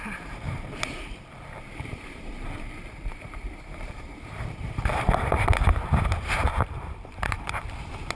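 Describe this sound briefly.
Snowboard scraping and carving over packed snow during a run, a rushing noise that swells and fades with many sharp knocks scattered through it.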